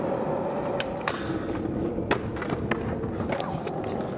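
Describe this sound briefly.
Skateboard wheels rolling fast over rough pavement.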